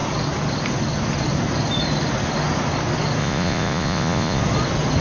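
Crickets chirping in a steady, regular rhythm over a constant low hum and a broad rush of outdoor noise.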